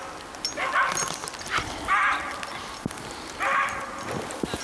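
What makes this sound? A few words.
dog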